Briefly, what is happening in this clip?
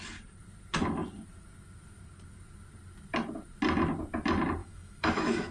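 Wooden spatula on a flatbread in a frying pan, pressing and scraping it as it cooks.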